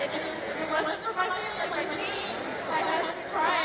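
Indistinct voices and chatter in a large hall, with no clear words.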